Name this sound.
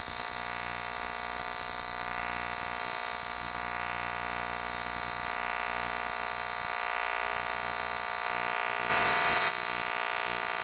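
TIG welding arc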